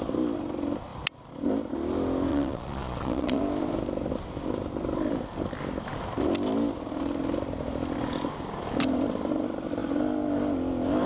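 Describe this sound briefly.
Beta RR 300 two-stroke enduro engine under hard riding, revving up and down as the throttle opens and closes.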